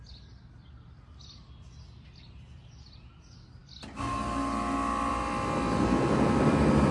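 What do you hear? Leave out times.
1995 Bard 3-ton wall-hung heat pump starting up in cooling mode.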